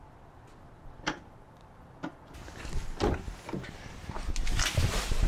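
Power liftgate of an SUV finishing its close, quiet apart from a light click about half a second in. Then a thump and a stretch of rustling and knocking as a person climbs into the driver's seat through the open front door.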